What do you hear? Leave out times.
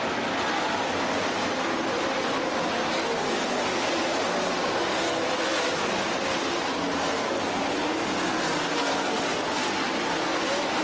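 A pack of dirt late model race cars running at racing speed, several V8 engines at once with pitches that waver up and down as they power through the turns. The sound is a dense, steady roar with no breaks.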